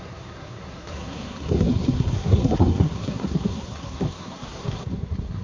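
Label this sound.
truck engine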